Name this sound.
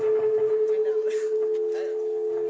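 horn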